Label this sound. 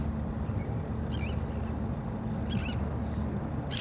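bird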